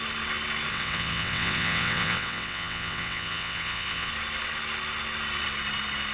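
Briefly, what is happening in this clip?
A motor running continuously.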